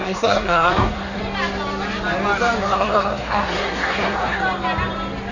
豐原第一零售市場, Fengyuan Dist., Taichung City - Very large indoor market
Very large indoor market, Market cries